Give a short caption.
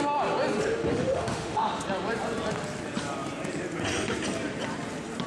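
Voices of people shouting and calling out around a wrestling mat, with scattered short thumps.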